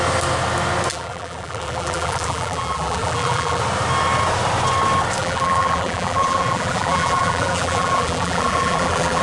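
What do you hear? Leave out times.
John Deere 750C crawler dozer's diesel engine running steadily at close range.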